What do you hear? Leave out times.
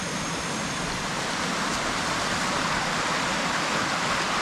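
Steady rushing of a mountain river's flowing water, an even noise without breaks.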